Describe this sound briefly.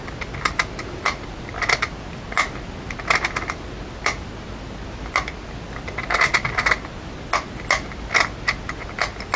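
Custom magnetic Rubik's Clock being solved: its dials and pins clicking as they are turned and pushed.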